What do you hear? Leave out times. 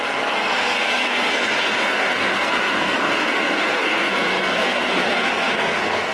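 SM42 diesel shunting locomotive running light and passing close by: diesel engine note and wheel and rail noise.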